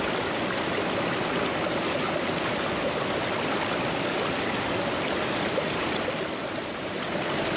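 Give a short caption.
Fast-flowing creek water rushing steadily.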